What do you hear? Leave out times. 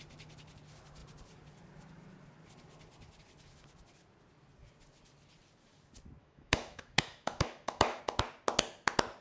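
Hands rubbing and working through hair on a man's scalp in a head massage, soft and quiet.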